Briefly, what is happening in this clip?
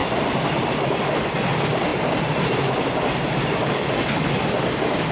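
Long container freight trains rolling past at speed, the wagons' steel wheels clattering over the rail joints in a steady clickety-clack.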